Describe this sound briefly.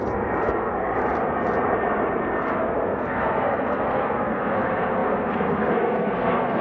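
Aircraft engine noise, loud and steady.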